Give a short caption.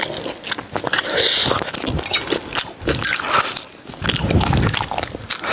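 Close-miked mouth sounds of eating: chewing and slurping rice vermicelli in spicy soup and biting into raw vegetables, in irregular loud bursts.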